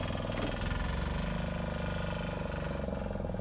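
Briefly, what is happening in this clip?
Small boat's engine running steadily with a rapid chugging beat, heard from aboard.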